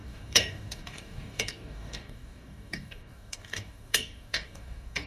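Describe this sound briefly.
Hand tools clinking and knocking on the metal bolts and housing of a Toyota 7.5-inch IFS front differential as it is unbolted and worked loose, in scattered sharp clicks.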